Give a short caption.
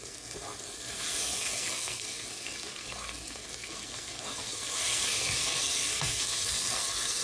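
Breaded bullhead catfish and largemouth bass fillets deep-frying in a pot of hot oil.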